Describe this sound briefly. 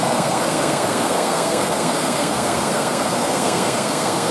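Whitewater river rapids rushing, a steady, even wash of water noise.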